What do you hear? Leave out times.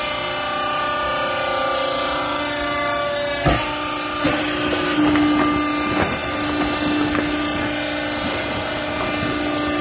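Vertical hydraulic clothes baler's motor-driven pump running with a steady hum as the press head rises.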